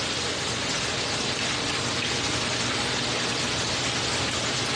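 Hot oil in a ProFry electric deep fryer bubbling around frying french fries and lobster: a steady sizzling hiss with small scattered crackles.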